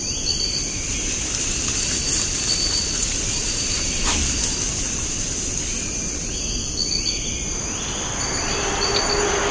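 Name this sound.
insects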